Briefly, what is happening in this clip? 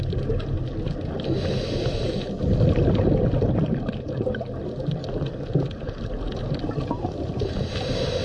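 Underwater camera audio: a constant low rumble of water moving around the camera housing.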